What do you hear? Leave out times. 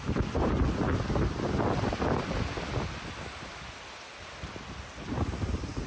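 Dry branches being handled on the ground.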